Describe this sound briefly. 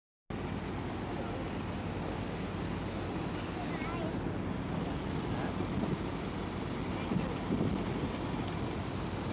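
Steady low engine hum of a small passenger boat idling at a pier, under indistinct voices and general harbour noise.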